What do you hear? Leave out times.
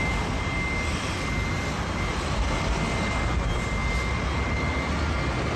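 Scania K440 coach's 13-litre straight-six diesel running as the double-decker drives off, a low steady rumble. A thin high-pitched tone runs over it, fading in and out.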